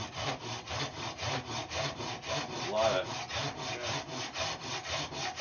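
A dull Silky Sugoi pull-saw blade, without its handle, sawing back and forth through a block of hardwood in rapid, even strokes, about four a second.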